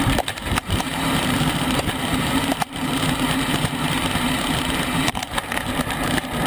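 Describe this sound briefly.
Steady wind rushing over the microphone of a camera mounted on a racing bicycle riding at about 21 to 25 mph, mixed with tyre noise from the concrete road.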